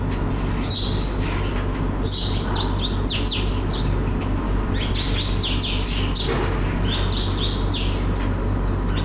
Rue Talaa Sghira, Fes, Morocco - House buntings in Fez medina
Morning atmosphere. Close house buntings (sitting on house roofs). Distant voice. A fan starts around 1 min.
Bruants du Sahara au matin et voix lointaines. Un ventilateur se met en marche vers 1 min.